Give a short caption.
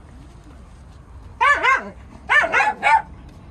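High-pitched barks from small dogs playing rough, in quick clusters of two to four short barks, about a dozen in all.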